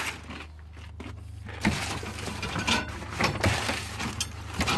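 Rummaging through junk in an old fridge: irregular clatters, knocks and rustles as metal odds and ends are handled and moved, over a steady low hum.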